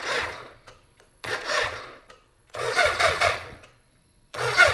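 Electric starter cranking a 1985 BMW K100's 1000cc inline-four engine, the first try after fifteen years in storage. It gives three short bursts, then from about four and a half seconds in a longer steady crank with an even chug about six times a second. The engine turns over without catching.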